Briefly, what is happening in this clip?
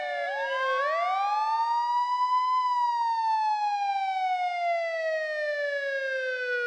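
Police car siren wailing: it holds a high tone, slides down.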